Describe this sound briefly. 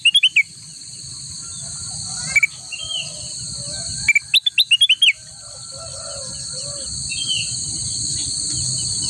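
A caged kutilang emas bulbul singing close by.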